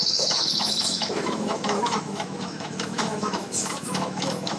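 Socket ratchet wrench clicking as it is worked on a bolt: a fast run of clicks for about a second near the start, then scattered single ticks.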